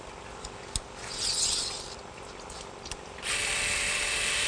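Surgical power drill starts up about two-thirds of the way in and runs steadily, drilling the hole for a suture anchor through the guide into the tibia. Before it, only a faint click.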